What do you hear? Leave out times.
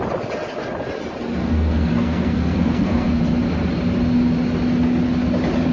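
Supervia Série 500 electric multiple-unit train running, its wheels clicking over rail joints.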